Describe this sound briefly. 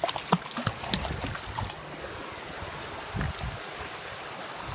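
Shallow rocky creek running steadily.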